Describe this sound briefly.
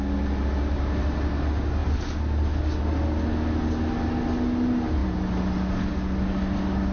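Diesel engine of a Leyland Olympian 11m double-decker bus pulling along, heard from inside the bus.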